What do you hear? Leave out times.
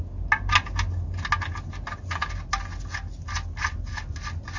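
Drain plug being screwed back into the steel oil sump.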